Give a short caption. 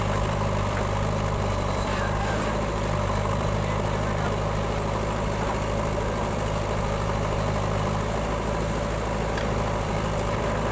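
Diesel engines of a JCB backhoe loader at work and a tractor beside it, running steadily, with slight changes in the engine note as the backhoe digs and swings.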